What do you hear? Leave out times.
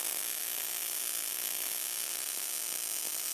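MIG welding arc on steel plate, burning steadily as a carriage-driven torch lays a bead with the drag (pull) technique at a severe torch angle.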